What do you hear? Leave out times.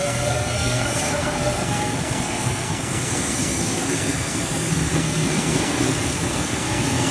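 Sydney Trains Series II Waratah electric train.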